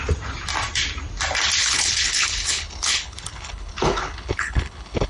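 Grilled catfish being torn apart by hand: soft crackling and tearing of the charred skin and flesh, loudest about one and a half seconds in, with a few small clicks.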